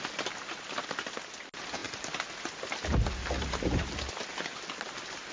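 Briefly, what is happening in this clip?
Steady rain hissing on a wet street.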